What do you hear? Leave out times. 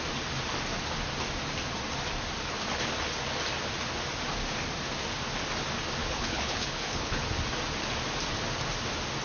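Steady rain falling, with an occasional sharper drop ticking close by.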